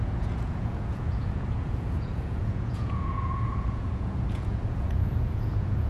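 Street traffic on a busy avenue: a steady low rumble of passing cars. About two and a half seconds in, a brief high tone lasting about a second slides slightly downward.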